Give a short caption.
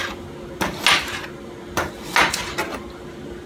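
Chef's knife slicing smoked pork sausage on a plastic cutting board: sharp knocks of the blade hitting the board.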